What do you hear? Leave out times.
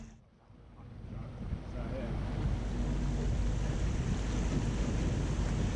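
A boat's outboard motor running steadily under way, with the rush of wind and water.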